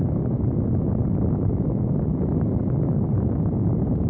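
Steady low rumble of car cabin noise, with wind buffeting the microphone.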